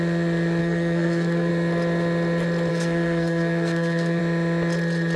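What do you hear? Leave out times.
Electric motor and pusher propeller of an EasyStar foam RC plane droning steadily in flight, picked up by the onboard FPV camera's microphone.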